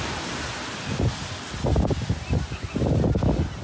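Footsteps in dry, soft beach sand, a run of soft low crunches at walking pace starting about a second in, over a steady hiss of surf and wind on the microphone.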